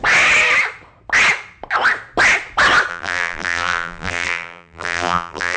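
A man imitating with his voice the angry screeching of a fighting monkey: a loud run of about ten short, harsh screeches, the first one the longest.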